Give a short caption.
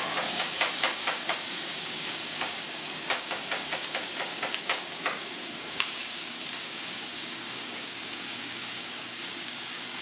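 Metal spatulas clattering on a flat-top griddle in a quick, steady rhythm, typical of steak being chopped for cheesesteaks.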